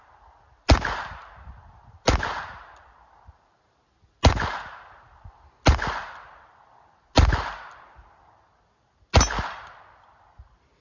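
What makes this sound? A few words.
pistol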